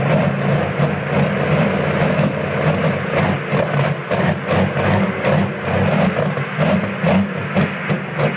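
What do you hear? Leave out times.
Diesel engines of John Deere pulling tractors running cold just after start-up, revved again and again in short blips.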